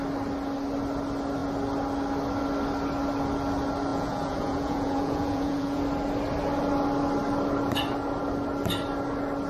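Concrete pump truck running steadily. From about seven and a half seconds in, a sledgehammer strikes the pump line three times, about a second apart, to find and loosen a plug of concrete jammed in the line.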